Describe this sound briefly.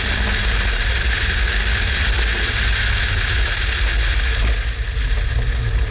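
Turbocharged Mazda MX-5 BP 1.8-litre four-cylinder engine of an Exocet running hard on track, its pitch rising and falling as it accelerates and changes gear, over a heavy steady rumble and rushing noise.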